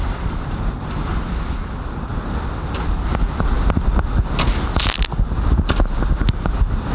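Strong wind buffeting the microphone with a heavy low rumble, as a small metal boat pounds through storm waves; waves slap the hull in short sharp hits, with a burst of spray about four and a half seconds in.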